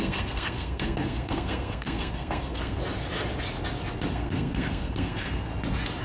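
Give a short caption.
Chalk writing on a chalkboard: a run of faint, irregular taps and scratches as a word is written out stroke by stroke.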